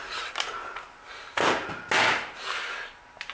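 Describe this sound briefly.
Tools working on the bolts of a disc brake caliper: irregular clanks and clicks in short bursts.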